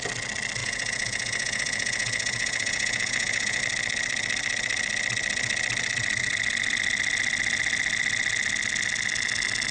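Toy steam engine running at full speed on compressed air from an aquarium air pump. Its rapid exhaust puffs blend into a steady high-pitched buzzing hiss, which grows louder toward the middle and eases off near the end.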